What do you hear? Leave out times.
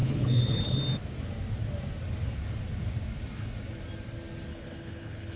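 Cabin noise inside a tram.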